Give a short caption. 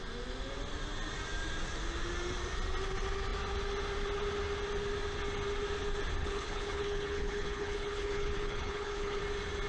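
Electric go-kart motor whining as the kart drives.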